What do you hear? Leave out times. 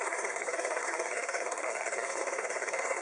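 Steady mechanical whirr: an even hum with a hiss over it that does not change.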